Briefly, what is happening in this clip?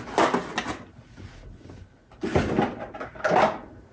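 Short bursts of knocks and clatter as things are handled and set down in and around an open cabinet being cleared out, in about four separate bursts with quiet gaps between.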